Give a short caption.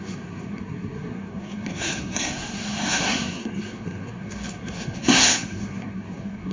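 A cat rummaging for food in a plastic measuring jug, pawing and nosing inside it: a few short scraping, breathy noises.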